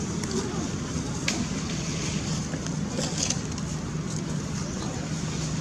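Steady low rumbling background noise with a faint hum running under it and a few faint ticks.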